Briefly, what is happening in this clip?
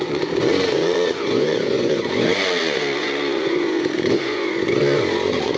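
Dirt bike engine revving up and down over and over as the rider forces it up a steep, rough hill climb.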